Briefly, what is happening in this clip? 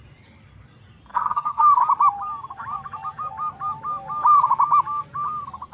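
Zebra doves (perkutut) cooing.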